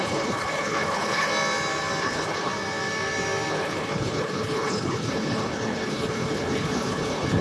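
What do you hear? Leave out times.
Semi-truck air horns blowing long, overlapping chords, with the horns changing as each truck drives by. Diesel truck engines run underneath.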